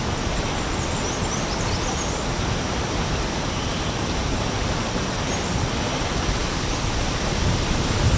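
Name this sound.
nature ambience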